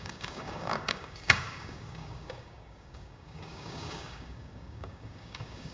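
Black vinyl wrap film being worked into a grille recess with the hard edge of a squeegee: soft rubbing and rustling of the film, a few sharp clicks, the loudest about a second in, and a soft swish about three and a half seconds in.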